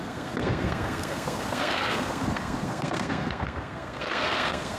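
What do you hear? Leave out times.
Daytime aerial firework shells going off.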